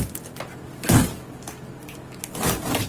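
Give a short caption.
A large cardboard box being opened by hand: irregular tearing, scraping and crinkling of cardboard and packing material.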